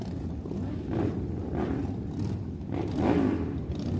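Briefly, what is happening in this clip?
Toy radio-controlled rock crawler's electric motors and gearboxes whining as it drives over dirt, the pitch rising and falling several times with the throttle.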